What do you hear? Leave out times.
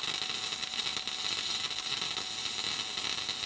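MIG welding arc from a Harbor Freight Titanium Unlimited 200 on C25 argon shielding gas, joining steel exhaust pipe.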